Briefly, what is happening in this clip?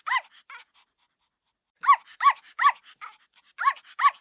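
A small dog yapping.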